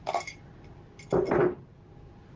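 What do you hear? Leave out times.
Camera gear being handled: a quick run of small clicks and clinks as the camera is taken off its stand.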